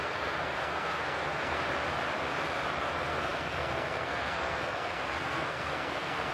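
Dozens of motocross bikes accelerating across the sand together at a race's mass start. Their engines merge into one loud, steady drone with no single engine standing out.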